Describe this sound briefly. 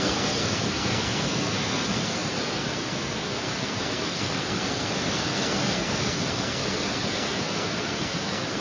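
A steady, even rush of rain and moving water, with light rain falling on a swimming pool.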